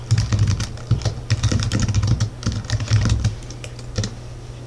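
Computer keyboard being typed on: a quick run of keystrokes for about three seconds as a console command is entered, one last keystroke shortly after, then the typing stops.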